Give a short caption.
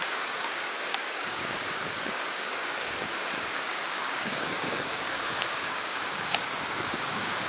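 River rapids rushing through a narrow rock channel: a steady rush of white water, with a few faint clicks over it.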